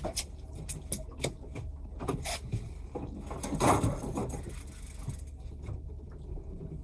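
Short knocks and clicks of gear being handled on a fishing boat while a conger eel is brought to the rail, the loudest about four seconds in, over a low steady hum.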